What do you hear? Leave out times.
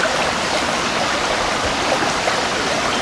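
A small, shallow stream running steadily.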